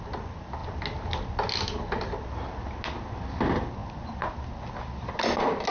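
Scattered light metal clicks and knocks as a long socket extension is fitted onto the lower bolt of a Vespa LX150's front shock, with a short cluster of clicks near the end.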